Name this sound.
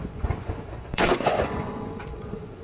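rifle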